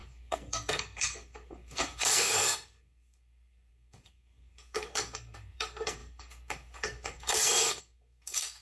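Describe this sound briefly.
Irregular metallic clinks and clacks of hand tools and parts being handled, with a few sharper, louder knocks among them.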